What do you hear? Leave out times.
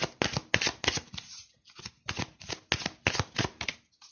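A tarot deck being shuffled by hand.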